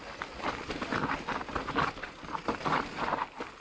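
Specialized Turbo Levo e-mountain bike riding over rock, its tyres rolling and the bike rattling and knocking in quick, irregular bursts.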